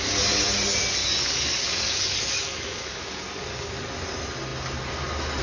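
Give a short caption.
Workshop sounds over a steady low hum.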